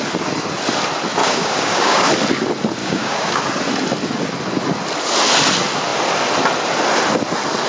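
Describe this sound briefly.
Waves breaking and spray hissing along a sailboat's bow as it pushes through steep standing waves, with wind buffeting the microphone.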